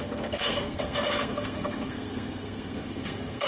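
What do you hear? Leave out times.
Metal parts knocking and clinking as a go-kart steering spindle and its bolt are fitted into the frame's bracket.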